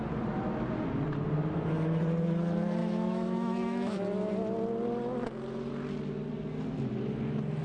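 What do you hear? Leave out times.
Race cars running at speed on a road course, several engines overlapping, each note rising in pitch and dropping back again and again.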